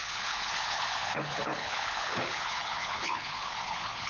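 Curry frying in a hot pan: a steady sizzle, with several short knocks and scrapes of a stirring utensil against the pan.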